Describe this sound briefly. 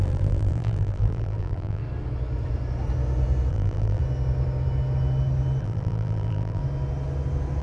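VDL DB250LF double-decker bus's engine and driveline running under way, heard from inside the passenger saloon: a steady low rumble with a tuneful whine whose pitch slowly drifts.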